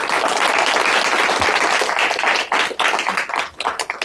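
Audience applauding: dense clapping that thins to a few scattered claps and dies away near the end.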